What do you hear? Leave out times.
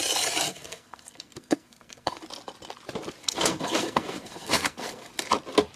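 Potting mix being scooped with a hand scoop from a plastic tub and tipped into small square plastic pots: repeated gritty scraping and rustling of soil, broken by sharp clicks and knocks of the scoop against the plastic tub and pots.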